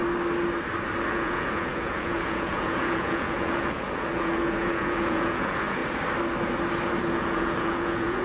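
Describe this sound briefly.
Boeing 767-300's jet engines in reverse thrust on the landing rollout, blasting snow off the runway.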